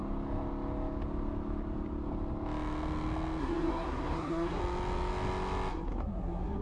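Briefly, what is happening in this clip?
Hellcat's supercharged 6.2-litre V8, heard from inside the car on track, running at part throttle between two hard full-throttle pulls.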